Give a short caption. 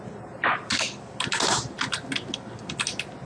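Computer keyboard keys being pressed: a few scattered keystrokes.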